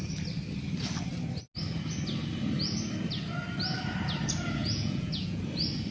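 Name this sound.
bird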